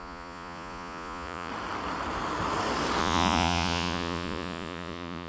Sound effects > Vehicles
Car driving 3
Car sound recorded outdoors in Hervanta, Tampere using an iPhone 14 Pro. Recorded near a city street on a wet surface for a university vehicle sound classification project. No speech or audio processing.
car, drive, engine, hervanta, outdoor, road, tampere